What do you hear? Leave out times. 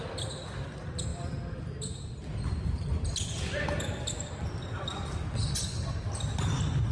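Volleyball play in a large gymnasium.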